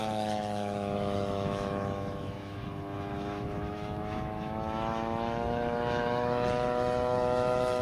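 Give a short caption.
Zenoah 80cc two-stroke twin petrol engine of a 1/5 scale radio-controlled Douglas Dauntless model plane in flight. Its steady propeller-driven note rises and falls in pitch and loudness several times as it flies.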